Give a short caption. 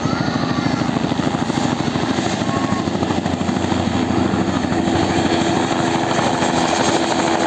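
Light helicopter running: a steady, fast rotor-blade chop with a humming engine tone as it comes in, hovers just above the pad and settles onto it, rotors still turning at full speed.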